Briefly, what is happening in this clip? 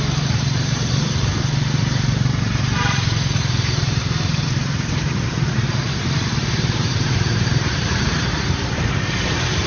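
Steady low rumble of motor traffic, with motorcycle engines, and voices in the background now and then.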